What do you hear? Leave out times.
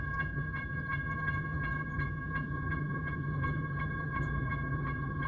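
Grade-crossing warning bell ringing steadily over the low rumble of an approaching diesel freight train.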